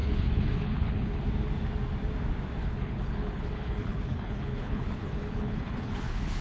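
Steady low rumble of a large airport terminal hall with a faint constant hum, heard on the move. A brief burst of hiss comes about six seconds in.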